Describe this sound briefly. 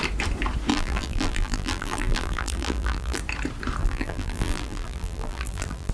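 Close-miked chewing and crunching of chocolate-coated candy bars by two people, a steady run of wet, crackly mouth clicks with louder crunches here and there.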